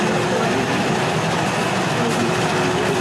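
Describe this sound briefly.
Steady hum of an idling vehicle engine, with faint indistinct voices.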